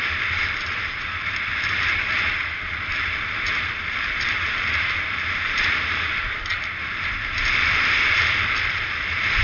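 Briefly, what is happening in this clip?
Wind rushing over a helmet-mounted camera on a mountain bike riding fast down a dirt trail, with a low rumble and scattered rattles from the tyres and bike.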